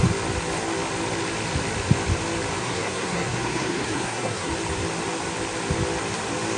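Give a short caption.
Steady mechanical hum, like a room fan.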